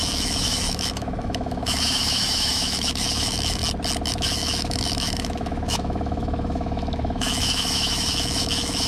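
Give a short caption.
A boat's motor runs steadily at trolling speed, under a constant hiss.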